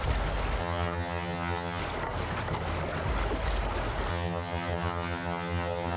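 River water rushing steadily, with a deep rumble underneath.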